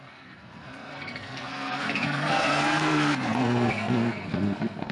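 Rally car speeding past on a gravel stage at full throttle: the engine grows louder as it approaches, with its pitch rising and falling, and tyres spray gravel and dust as it passes. A single sharp crack comes about three and a half seconds in, and the engine keeps running as the car pulls away.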